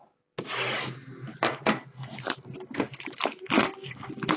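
Foil wrapper of a trading-card pack being torn open and crinkled: a rustling tear about half a second in, then a run of sharp clicks and taps as the cards and box are handled.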